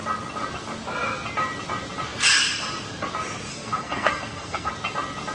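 Busy gym ambience: a steady clattering din with scattered knocks and clicks, and one loud hissing burst about two seconds in.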